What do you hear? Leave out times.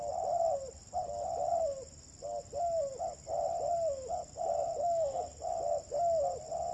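Doves cooing.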